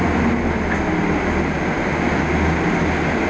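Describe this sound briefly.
Interior of a Mercedes Conecto G articulated city bus under way: a steady low engine drone mixed with road and cabin noise.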